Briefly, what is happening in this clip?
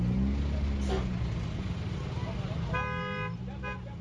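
A large tour bus's diesel engine running as it passes close.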